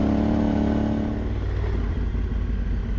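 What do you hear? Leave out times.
Adventure motorcycle engine running under way, heard from on board the bike for most of the stretch.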